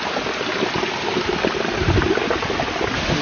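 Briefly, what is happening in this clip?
Steady rush of running and trickling water, with a few low thumps.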